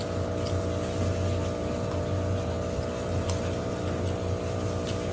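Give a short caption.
Steady low machine hum, with a few faint clicks and rustles from eating rice and meat with plastic-gloved hands.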